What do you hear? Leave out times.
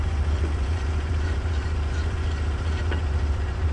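Engine idling steadily: a constant low drone, with a few faint light ticks over it.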